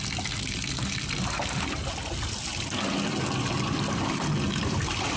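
Water from a hose pouring and trickling into a metal stock tank, with a lion's paws splashing and sloshing in the water.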